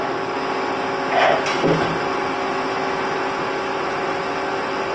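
2007 Haas SL20 CNC lathe running with a steady machine hiss and hum. About one and a half seconds in there is a short louder whir, followed by two quick clicks.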